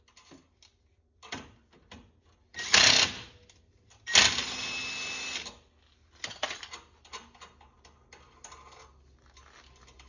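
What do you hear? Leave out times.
Cordless impact wrench firing in three short bursts, the last one longer, seating new wheel studs into a front hub. After it come light metallic clinks of loose lug nuts and studs being handled.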